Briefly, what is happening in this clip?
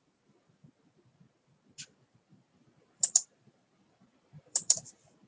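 Computer mouse clicking: about eight sharp clicks, most of them in quick pairs.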